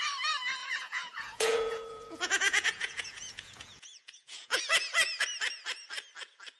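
Hearty laughter in rapid ha-ha pulses. It comes in two bursts, the second starting about five seconds in, and dies away shortly before the end.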